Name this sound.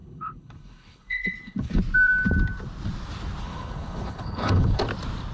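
car audio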